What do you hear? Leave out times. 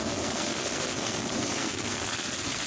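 Steady heavy rain falling on a pond.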